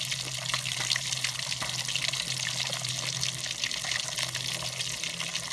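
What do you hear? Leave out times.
Water running steadily from the tap of a large plastic water jug into a basin, splashing as leafy greens are washed in it.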